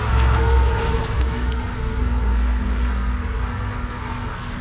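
Steady low rumble of a motor vehicle running, with a faint hum over it, swelling slightly in the first second and then holding; a couple of light clicks.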